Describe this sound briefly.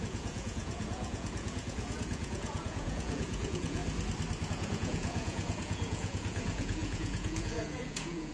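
Busy street ambience: indistinct voices and motor-vehicle noise.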